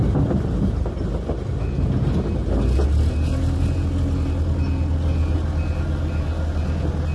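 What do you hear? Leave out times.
Backhoe loader's diesel engine running steadily.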